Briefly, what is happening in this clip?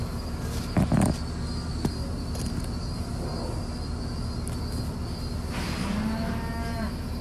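Insects chirring steadily at a high pitch.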